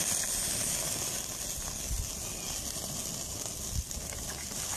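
Shashlik sizzling in a grill basket over hot coals, with steam hissing where vinegar-water has just been poured over it. The hiss starts suddenly a moment in and slowly dies down.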